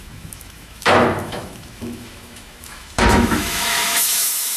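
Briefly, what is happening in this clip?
Two knocks.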